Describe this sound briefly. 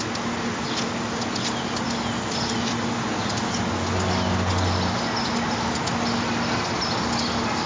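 Aerosol spray can of Krylon gloss paint hissing steadily as it is sprayed in passes along a foam model-plane fuselage.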